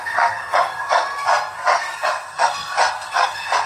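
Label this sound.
model train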